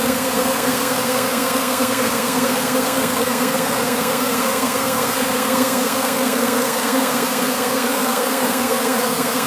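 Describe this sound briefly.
Honeybee swarm in flight: a steady, unbroken buzz of a great many bees in the air around the swarming colony.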